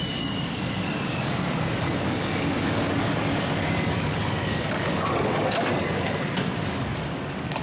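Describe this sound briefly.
Jet airliner passing low overhead.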